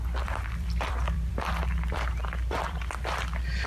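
Footsteps walking along a dirt and gravel trail, about two steps a second.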